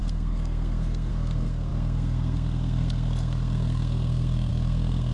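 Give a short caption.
1984 Peugeot 205 engine idling just after a cold start.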